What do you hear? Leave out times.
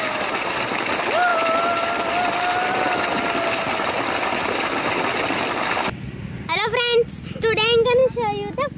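Water gushing hard from an irrigation pipe outlet into a flooded rice paddy: a steady loud rush of water, with a child's voice calling out over it now and then.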